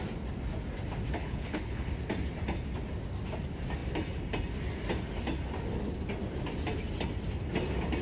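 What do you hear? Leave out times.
Freight train of covered goods wagons rolling past, a steady rumble with the wheels clacking over the rail joints.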